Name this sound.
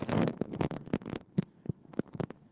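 handling noise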